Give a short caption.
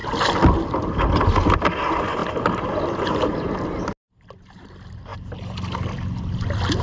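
Kayak paddle strokes on a river, water splashing and dripping off the paddle blades over a steady low rumble of wind on the microphone.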